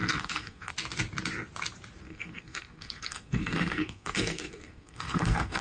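Hands handling a decorated embellishment box: scattered light clicks and crinkly rustling, with a louder cluster of clicks near the end.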